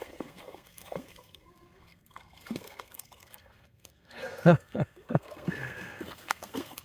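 A hooked trout splashing and thrashing at the surface of a stream while it is played and netted. A cluster of louder, sharp splashes comes about four and a half seconds in.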